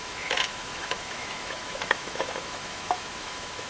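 Light, irregular clicks and taps of a Thomas Wooden Railway engine and its wooden track being handled, a few scattered knocks over a steady hiss with a faint even hum.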